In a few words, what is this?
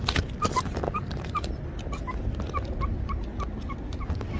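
meerkat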